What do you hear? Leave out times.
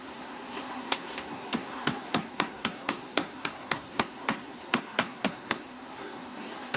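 Heavy cleaver chopping through cooked coconut crab legs on a cutting board.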